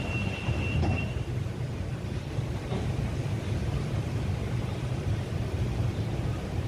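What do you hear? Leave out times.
Cabin sound of a rubber-tyred MRT Yellow Line monorail train: a steady low running rumble.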